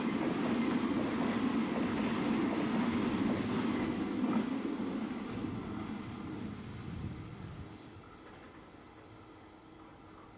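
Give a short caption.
JR Freight EF210 electric locomotive and its long train of container wagons passing close at speed.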